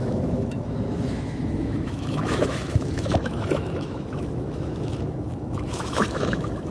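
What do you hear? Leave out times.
Water sloshing against a bass boat's hull while a hooked bass is fought beside the boat.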